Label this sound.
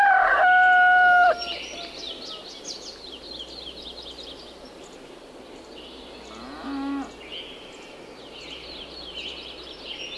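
rooster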